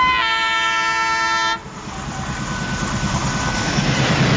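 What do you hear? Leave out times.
Twin ALCo WDM-class diesel locomotives hauling a long express, their engines rumbling steadily as they approach.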